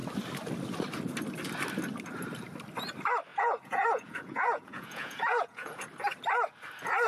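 A dog whining and yipping in excitement, about eight short high-pitched cries starting about three seconds in, after a stretch of low rushing noise.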